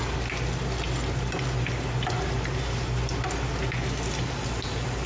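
Grated-vegetable fritters shallow-frying in hot oil: irregular crackles and pops from the oil, a few a second, over a steady low hum.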